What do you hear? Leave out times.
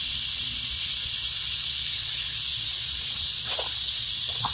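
Air hissing steadily out of a tire's open valve stem with the valve core removed, as the tire deflates.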